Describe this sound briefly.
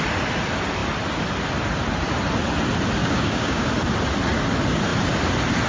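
Ocean surf breaking and washing in against a sea wall: a steady, even rushing noise.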